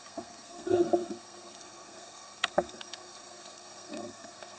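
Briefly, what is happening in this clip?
Underwater sound through a camera housing.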